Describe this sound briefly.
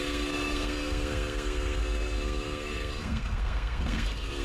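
Motorcycle engine running on the move, with heavy wind rumble on the microphone.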